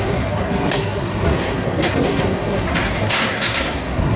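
Metal clatter and scraping of hand tools at an engine lathe: chips being brushed off the tool post and carriage, then the steel chuck key being picked up. The loudest clanks come in a cluster a little over three seconds in, over a steady low hum.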